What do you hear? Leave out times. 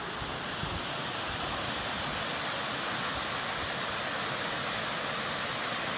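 Steady rush of a creek waterfall running high with floodwater, growing steadily louder.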